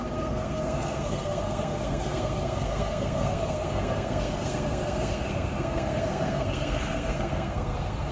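Fishing vessel's Doosan 12-cylinder marine diesel engine running steadily, with the hull just off the slipway after launching.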